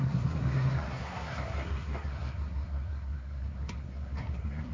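Chevrolet 4x4's engine running under load, revving hardest in the first second and then easing off, as the truck, stuck in a mud hole, tries to drive out. A few sharp clicks near the end.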